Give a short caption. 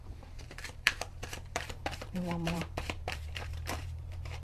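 Oracle cards being shuffled and handled, with one card laid down on a cloth-covered table.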